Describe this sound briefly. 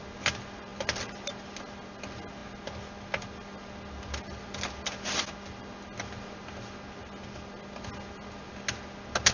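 Scattered light clicks and taps of thin laser-cut wooden kit parts being pressed out of their sheet and set down on a paper plan, at an irregular pace, over a faint steady hum.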